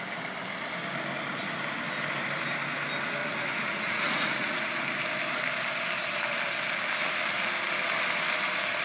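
Garbage truck's diesel engine running as the truck drives slowly up the street, a steady low hum with an even level, and a brief hiss about four seconds in.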